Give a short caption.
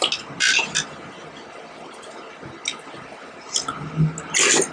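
Close-up eating of grape-topped jelly: a spoon clicking and scraping in a clear plastic cup, with soft wet squishes and mouth sounds and a few louder wet bursts.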